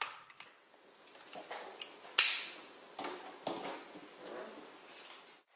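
Hand-held corner rounder punch (a Corner Chomper) snapping through cardstock corners: a handful of sharp clicks spread over a few seconds, the loudest about two seconds in, with faint handling of the card between them.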